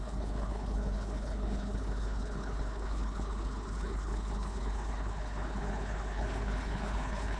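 Steady hiss and low hum from a standing 0-6-0 pannier tank steam locomotive, with steam escaping from beneath it.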